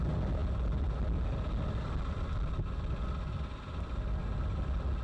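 Motorcycle riding at speed heard from the rider's action camera: steady wind rush and rumble on the microphone with the engine running underneath, easing briefly about four seconds in.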